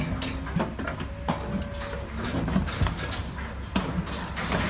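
Cattle stepping out of a livestock trailer and down its loading ramp: irregular hoof knocks and clatter on the trailer floor and ramp, with rattles from the trailer.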